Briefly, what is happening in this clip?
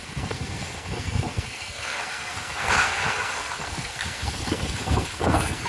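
Strong gusty wind buffeting the microphone.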